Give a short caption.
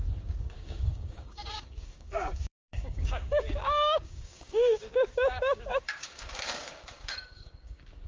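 Goats bleating again and again, short wavering calls typical of a nanny goat calling for her loose kid, over a low rumble on the microphone.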